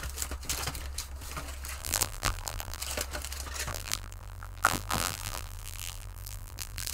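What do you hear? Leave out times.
Plastic wrapping on a box of baseball trading cards being torn and crinkled as the box is opened and its packs handled.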